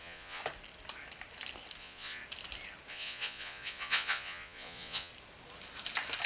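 Cardboard hobby box and foil-wrapped trading-card packs being handled: irregular rustling, crinkling and light clicks as the packs are pulled out of the box and set down, loudest about three and a half seconds in.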